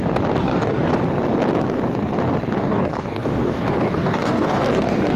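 Heavy wind buffeting the microphone of a phone held by a rider on a moving motorbike, a loud, steady rush with irregular gusty pops.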